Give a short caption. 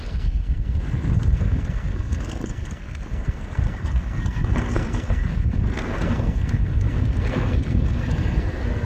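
A YT Tues downhill mountain bike descending a rough trail: wind rumbling over the action camera's microphone and tyres rolling over dirt and rock, with frequent sharp clatters as the bike hits roots and stones.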